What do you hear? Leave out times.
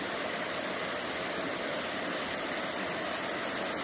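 Mountain stream rushing over boulders and spilling down a low rocky cascade: a steady, even rush of water.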